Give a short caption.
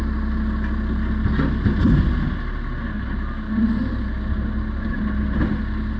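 Car engine idling, heard from inside the cabin: a steady low hum, with a few light knocks.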